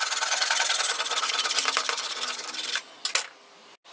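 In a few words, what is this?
power drill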